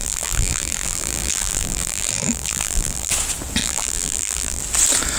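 Footsteps on a forest path strewn with fallen leaves: soft, irregular steps and rustles. There is a brief low vocal sound about halfway through.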